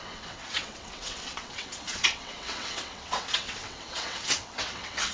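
Footsteps on a gritty concrete floor: a run of irregular light clicks and scuffs.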